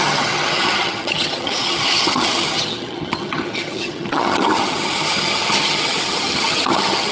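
Tennis ball being hit with rackets and bouncing on a hard court: a few sharp pops, the loudest a close pair a little past halfway, over steady background noise.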